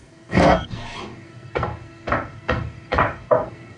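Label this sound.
wood knocks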